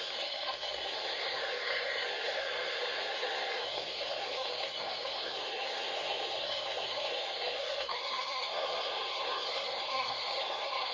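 Midland NOAA weather radio's speaker hissing with steady static from a weak signal. About eight seconds in, a faint steady tone joins and holds.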